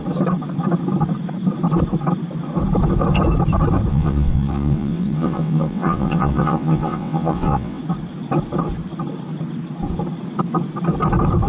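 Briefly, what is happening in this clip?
Leafy vines and branches tangled in a chain-link fence rustling and crackling as they are pushed and pulled by hand, in a continuous run of irregular snaps that gets louder in places.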